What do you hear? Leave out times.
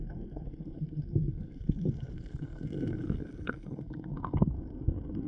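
Water sloshing and gurgling as heard underwater, with scattered dull knocks.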